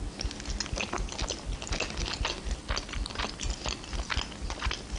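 Close-miked chewing of a boiled pelmeni dumpling in a person's mouth: many short clicks and smacks, several a second.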